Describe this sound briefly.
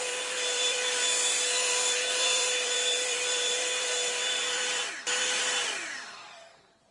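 A handheld hot-air brush blow dryer is switched on, its motor rising quickly to a steady whine over rushing air as it is worked through the hair.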